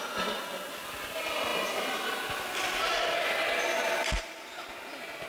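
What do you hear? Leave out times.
Players' and referees' voices echoing in a sports hall during a stoppage in play, with a few sharp bounces of a basketball on the wooden floor.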